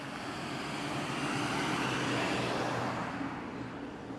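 Road traffic: a vehicle passes, its tyre and engine noise swelling to a peak about halfway through and then fading, over a steady low hum.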